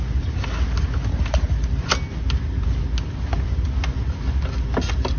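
Small metallic clicks and taps, irregularly spaced, as pliers work a hose clamp off a hose at the high-pressure fuel pump. A steady low hum runs underneath.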